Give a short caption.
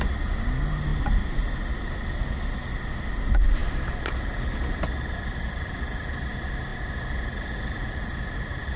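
Steady evening insect chorus, a continuous high-pitched trill. A few sharp clicks and knocks close by.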